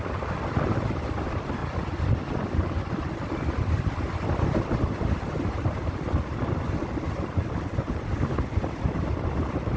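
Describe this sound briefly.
Steady running noise of a moving passenger train heard at the open carriage window, with wind on the microphone.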